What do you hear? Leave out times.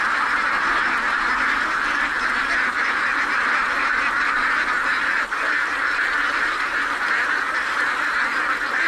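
A large flock of domestic ducks quacking all together in a dense, continuous chorus.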